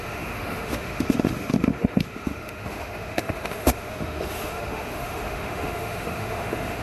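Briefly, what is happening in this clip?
Steady hum of street traffic.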